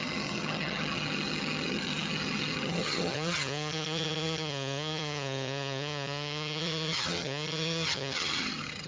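Stihl two-stroke petrol chainsaw running, then revving up about three seconds in and cutting through a sycamore trunk at full throttle, its pitch dipping slightly under load. It drops off briefly, revs again, then winds down and stops near the end, as the saw gives out.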